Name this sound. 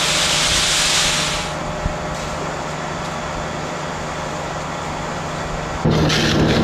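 bird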